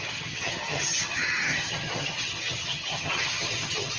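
A single short, harsh animal call about one and a half seconds in, just after a brief faint tick, over a faint steady background hum.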